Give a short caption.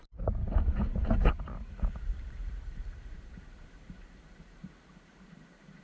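A small mountain stream splashing and gurgling over rocks into a shallow pool, close up. Heavier low rumbling rises and falls a few times, and the sound breaks off abruptly now and then.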